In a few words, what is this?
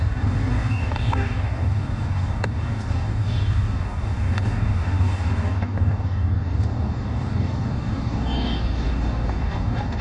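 traffic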